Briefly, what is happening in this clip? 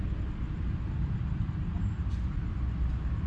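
Steady low rumble of a train drawing toward the camera from a distance.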